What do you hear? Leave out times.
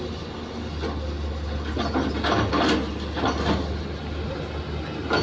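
Hydraulic excavators working: a steady low engine drone.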